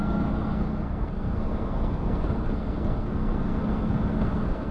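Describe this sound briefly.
Suzuki V-Strom 650's 645 cc V-twin engine pulling through the gears under way, heard from inside the rider's helmet.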